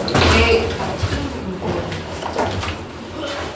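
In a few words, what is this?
thump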